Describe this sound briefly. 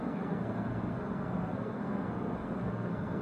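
Steady rumbling background noise with a few soft knocks.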